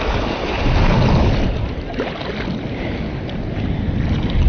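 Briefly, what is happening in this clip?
Sea water sloshing and splashing around a surfboard and a camera held at the water's surface, with wind buffeting the microphone.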